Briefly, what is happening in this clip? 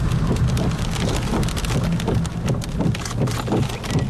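Loud, steady storm noise: wind rumbling across the microphone, with a dense crackle of taps like rain hitting the vehicle or camera.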